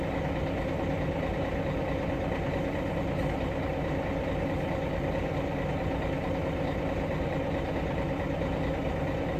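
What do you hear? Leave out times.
Engine of a MAN NG313 articulated city bus idling steadily, heard from inside the passenger cabin.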